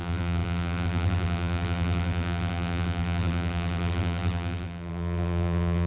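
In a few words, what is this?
motorcycle engine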